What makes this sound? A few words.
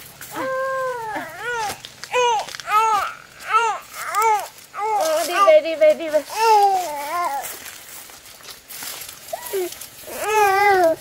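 baby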